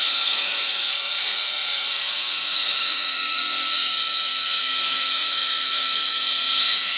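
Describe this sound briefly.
Small brushed electric motor running steadily, giving a high-pitched whine with brush buzz, its pitch drifting slightly now and then.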